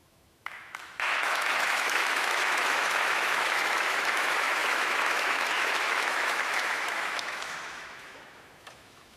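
Audience applauding at the end of a piece: a couple of early claps about a second in, then full, steady applause that dies away after about seven seconds.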